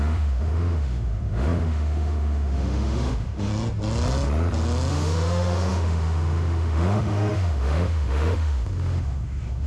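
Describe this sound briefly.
Off-road buggy engines revving up and down again and again as the buggies pull through deep mud.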